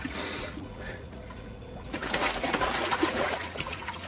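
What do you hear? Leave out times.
Near-freezing water sloshing in a portable ice-bath tub as a man lowers himself in up to his neck, with his breathing and low vocal sounds from the cold.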